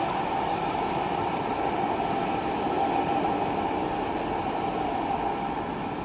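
Diesel-hauled train passing at low speed on curved track: the locomotive's engine runs steadily under the rolling noise of wheels on the rails.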